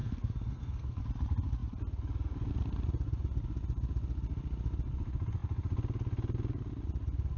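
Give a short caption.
Royal Enfield Himalayan's 411 cc single-cylinder engine running under way on a dirt track, heard from a camera on the bike, with a low rumble of wind and ground noise.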